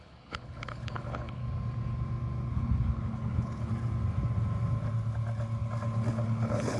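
EcoFlow Blade robotic lawn mower's electric motors running as it moves off, a steady hum with a faint whine that sets in about half a second in.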